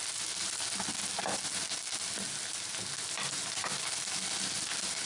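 Chopped onions and green chillies sizzling in hot oil in a wok, with a steady hiss and frequent small crackles, while a wooden spoon stirs and scrapes them around the pan.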